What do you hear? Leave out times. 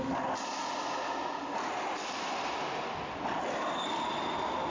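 Racquetball rally in an enclosed court: thuds from the play under a steady, loud rushing noise that fills the court.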